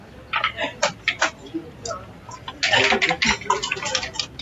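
Backgammon checkers and dice clicking as they are handled on the board and in the dice cup. A few separate clicks come about a second in, then a dense run of rapid clicks from about three seconds in.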